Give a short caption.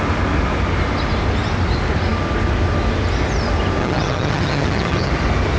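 Outdoor harbour ambience: a steady low rumble with short, high bird chirps scattered through it.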